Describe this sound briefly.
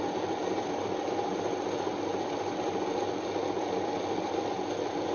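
Janome 393 MC sewing machine running steadily at speed, sewing a straight stretch stitch through stretch fabric.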